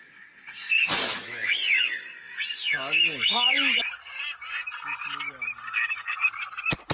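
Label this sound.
shotgun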